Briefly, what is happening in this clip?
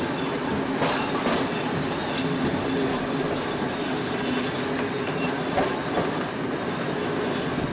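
Running noise of a moving train heard from an open carriage window.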